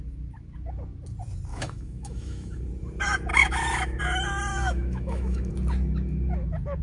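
Fowl calling: a run of short peeping chirps, then about halfway through a loud call of about two seconds broken into several rising notes, over a steady low rumble.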